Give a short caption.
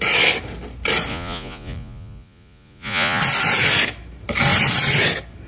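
A plastic scraper scraping thick frost off the inside wall of a freezer.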